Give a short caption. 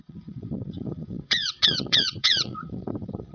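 Green ringneck parakeets (rose-ringed parakeets) screeching in quick series of sharp calls, each falling in pitch.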